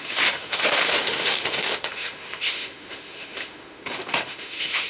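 Paper inner sleeves and cardboard LP jackets rustling and crinkling as they are handled, in irregular bursts, with a sharp tap about four seconds in.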